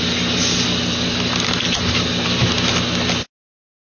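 Steady room tone: a low hum under a faint hiss, with a brief rustle less than a second in and a few faint clicks around two seconds in. The sound then cuts off abruptly to dead silence about three and a half seconds in, where the recording ends.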